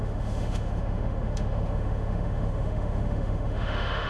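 Semi truck's diesel engine idling, a steady low rumble heard inside the cab. A hiss comes in near the end.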